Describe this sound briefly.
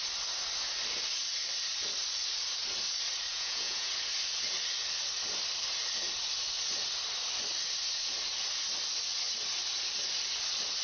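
Steam hissing steadily from the open cylinder drain cocks of a George England narrow-gauge saddle-tank steam locomotive as it moves off.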